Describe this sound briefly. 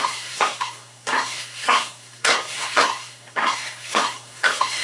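Hockey stickhandling on a hard floor: the stick blade knocks the puck side to side in quick, rhythmic clacks.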